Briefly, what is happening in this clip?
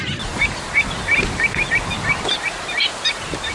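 A dense chorus of many wild birds chirping and calling over one another, in quick high notes and short whistles.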